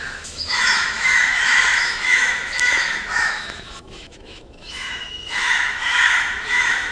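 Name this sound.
crow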